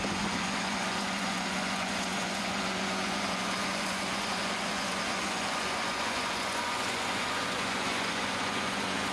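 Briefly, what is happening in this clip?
JCB Fastrac tractor's engine running steadily at a constant pitch while it pulls a reversible plough through stubble.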